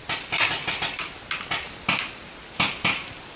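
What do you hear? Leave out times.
Paintball fire: about twenty sharp cracks in quick, irregular bursts of two to five, like a rapid clatter of clicks.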